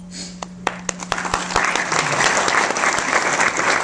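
Audience applauding: a few separate claps about a second in, quickly building into full, steady applause.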